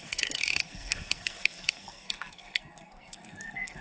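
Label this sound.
fishing reel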